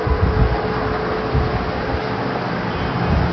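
Steady background hiss and hum with a faint steady tone running through it and irregular low rumbles.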